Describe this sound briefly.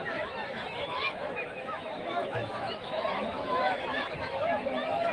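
Crowd of spectators at a wrestling pit, many men's voices talking and calling out over one another in a steady babble.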